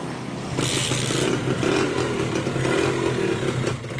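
Kawasaki Ninja 150 R's two-stroke single-cylinder engine running just after a kick start. A brief clattering burst comes about a second in, then it runs steadily and a little louder.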